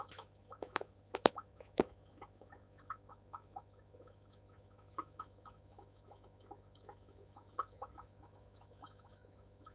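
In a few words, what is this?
aquarium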